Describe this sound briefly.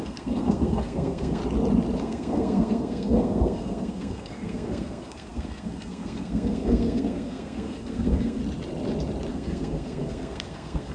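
Rolling thunder.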